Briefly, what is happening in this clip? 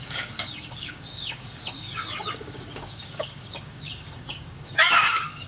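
Chickens clucking.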